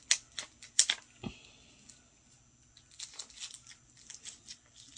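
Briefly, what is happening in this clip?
Tight plastic shrink wrap being picked at and torn off a small card box, with sharp crackles and crinkling.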